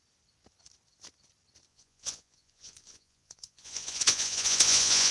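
Dry leaves and twigs crackling now and then as a heap of cut branches is handled. About three and a half seconds in, a loud continuous rustling and scraping starts as the heap of dry leafy branches is dragged over the grass.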